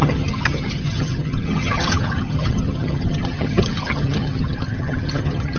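Steady low rumble and hum of a fishing boat's outboard motor running slowly, with wind on the microphone and a few light knocks and clicks.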